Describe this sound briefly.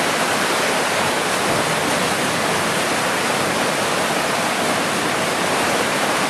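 Steady rush of a waterfall cascading down a rocky creek.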